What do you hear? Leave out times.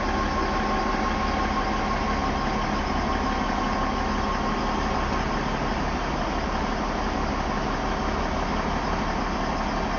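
Crane truck's engine running steadily at idle, with a steady whine above the low engine sound.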